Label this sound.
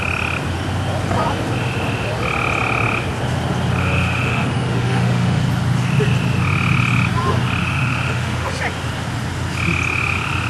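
animal calls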